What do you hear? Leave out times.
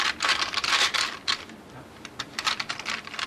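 Small trinkets (buttons, pearl strands, bangles, a spoon) clicking, rattling and scraping in a clear plastic drawer as a hand rummages through them, in irregular clusters of clicks and rustles.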